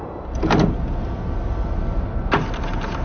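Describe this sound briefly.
A low steady rumble with a faint hum.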